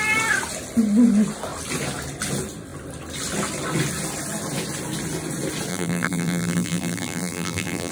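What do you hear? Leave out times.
Bathtub tap running in a steady stream.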